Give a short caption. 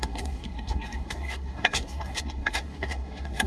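A wooden spoon clicking and scraping against a stainless steel food container, with mouth sounds of chewing. A series of irregular sharp clicks sits over a low steady hum.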